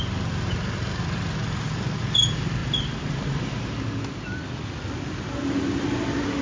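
Car driving slowly through heavy city traffic, heard from inside: a steady low engine and road rumble, with a few short high beeps, the loudest about two and a half seconds in. A steadier low hum joins about five and a half seconds in.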